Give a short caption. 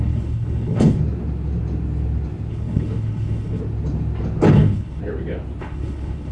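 A plastic GoPro mount knocking against a kayak's accessory track as it is fitted.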